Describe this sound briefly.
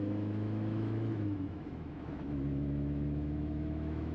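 A 1968 BMW 1600's 1.6-litre four-cylinder engine heard from inside the cabin as the car accelerates through the gears of its four-speed manual.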